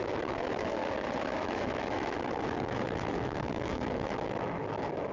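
F-15 fighter jet's twin engines in a loud pass overhead: a dense, rushing jet roar that holds steady and starts to drop away at the very end.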